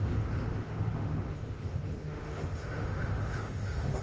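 Low, steady rumble of wind on the microphone, with faint short calls above it now and then.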